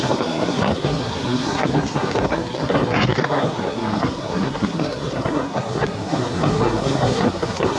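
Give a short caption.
Wind rushing over the microphone on a moving Suzuki motorcycle, with the bike's engine running steadily underneath and the sound of surrounding road traffic.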